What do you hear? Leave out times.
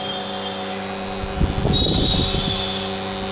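Steady electrical hum of an induction cooktop running under a pan of boiling soup.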